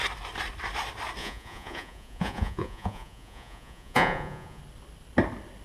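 Cardboard box and foam packing rubbing and rustling as a boxed car radio is lifted out, then a few sharp knocks on a wooden workbench, the loudest a little after halfway.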